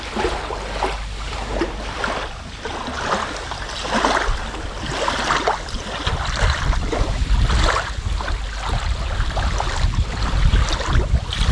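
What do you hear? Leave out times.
Water splashing and slapping irregularly against the inflatable hulls of a sailing catamaran, over a heavy rumble of wind on the microphone.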